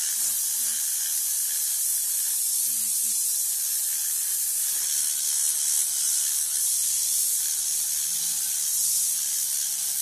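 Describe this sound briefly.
Tornador cleaning gun blasting compressed air at about 10 bar against a car's fabric headliner: a steady, loud hiss.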